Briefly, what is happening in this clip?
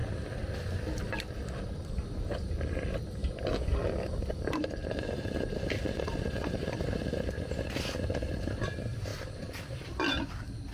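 Cooking utensil stirring and pressing thick rice fufu in a pot.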